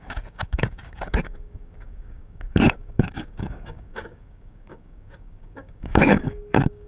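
Metal knocks and clanks of a steel axle stand being handled and set up under a caravan chassis: scattered sharp knocks, a loud one about two and a half seconds in and a quick clatter near the end, twice followed by a short ringing tone.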